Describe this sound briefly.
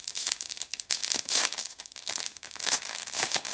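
Plastic trading-card pack wrapper crinkling as it is torn open and pulled off the cards by hand.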